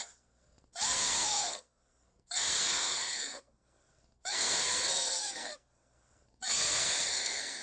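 Stretched strip of latex glove pinched between the thumbs and blown across like a grass-blade whistle: the latex vibrates in the narrow gap and gives a loud, harsh squeal. It sounds in about six blasts of roughly a second each, with short breaths between, the pitch bending within each blast.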